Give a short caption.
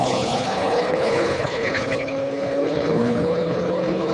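A BMW M5 and a 1.8 turbo Mk2 VW Golf are held at steady raised revs.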